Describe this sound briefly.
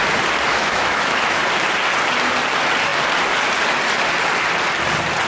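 Concert-hall audience applauding.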